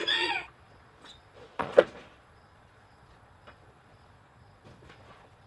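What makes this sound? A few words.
rooster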